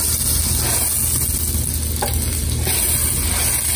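Four tablespoons of butter sizzling as they melt in a hot skillet, pushed around with a wooden spoon. The hiss eases slightly midway and swells again about two and a half seconds in.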